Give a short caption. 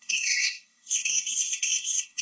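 Mouse squeaking.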